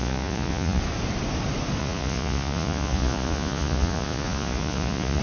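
Steady rushing of a mountain river and small waterfall spilling over boulders, with a low rumble underneath.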